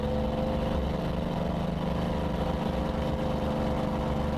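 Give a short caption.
The Rolls-Royce Merlin V12 of the Voodoo P-51 Mustang racer, heard from inside the cockpit.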